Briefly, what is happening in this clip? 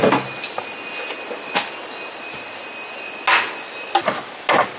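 Knife blade chopping into split green bamboo: a few scattered knocks early on.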